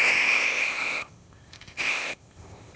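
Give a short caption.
Aerosol can of marking paint spraying onto grass in separate hisses.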